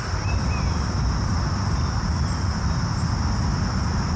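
Steady insect chorus, a continuous high-pitched drone, over a low rumble, with a few faint short chirps.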